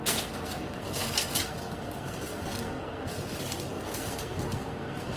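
Thin plastic bag crinkling in several short bursts as a cat paws at it, over the steady whoosh of an air purifier's fan.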